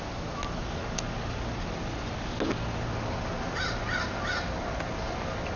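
A crow cawing three times in quick succession about three and a half seconds in, over a steady low rumble. A single sharp knock comes a little before the caws.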